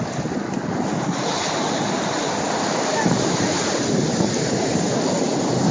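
Ocean surf washing up the beach, with wind noise on the microphone; the hiss of the wash grows louder about one and a half seconds in.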